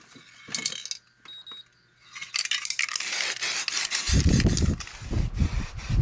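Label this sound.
spray paint can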